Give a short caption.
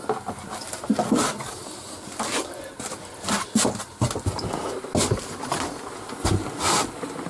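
Scattered knocks, clicks and crackles from a wood-burning stove being tended, with wood handled at the firebox.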